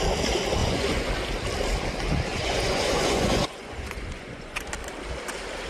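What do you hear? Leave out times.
Small waves washing up on a pebble beach, with wind on the microphone.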